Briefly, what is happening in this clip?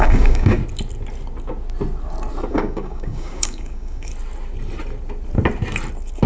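Close-miked chewing and wet mouth sounds of a person eating spiced rice, mixed with fingers scraping and pinching grains off a metal baking tray.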